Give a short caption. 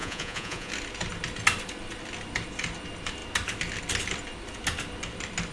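Typing on a computer keyboard: an uneven run of quick keystrokes.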